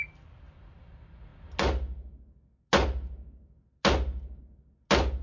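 A shot timer beeps once, then a Taurus RT 889 .38 Special revolver fires four shots about a second apart with hot +P+ ammunition, each shot echoing briefly off the walls of an indoor range.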